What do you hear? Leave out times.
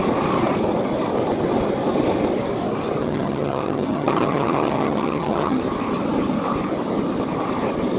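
Hand-held propane torch, fed by hose from a propane tank, burning steadily as its flame chars wooden posts and beams.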